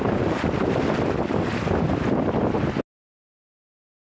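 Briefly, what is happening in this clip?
Strong wind buffeting the microphone of a camera mounted on a small trimaran sailing fast, with water rushing and spraying off the hull.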